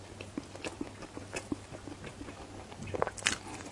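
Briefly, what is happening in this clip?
A person chewing and biting a piece of matcha-filled lye-water pretzel bread, close to a clip-on microphone: scattered small crackles and wet mouth clicks.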